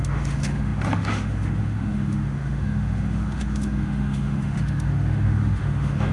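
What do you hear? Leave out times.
A steady low motor hum.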